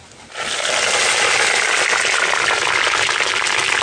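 Dried red chillies dropped into hot oil in a kadai, the oil starting to sizzle about half a second in and frying steadily with fine crackles.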